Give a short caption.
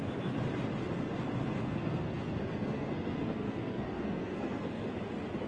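Double-stack intermodal container train rolling past: a steady rumble of steel wheels on rail with rapid clickety-clack from the wheels and joints.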